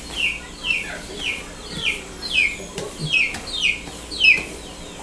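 Chicken peeping in a steady run of short, high, falling peeps, about two a second.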